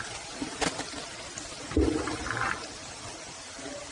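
Chopped spinach being pushed by hand from a plastic board into a frying pan of fried onions: leafy rustling over a faint steady hiss, with a click just under a second in and a sharp knock about two seconds in, the loudest sound.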